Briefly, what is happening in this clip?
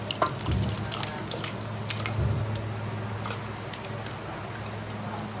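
Soft, wet boiled plum pulp poured from a steel bowl into a glass blender jar: small drips and wet plops with scattered light clicks, over a low steady hum.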